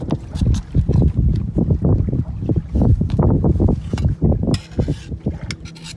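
A metal scraper blade stirring and scraping thick gel coat paste around a clear plastic cup in quick, irregular strokes, mixing the hardener through the paste.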